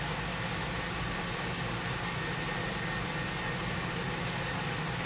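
Steady low hum with a faint hiss, unchanging throughout: the background noise of the room.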